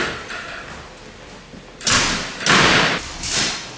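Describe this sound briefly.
Household knocks and clatters: several separate bangs and thuds.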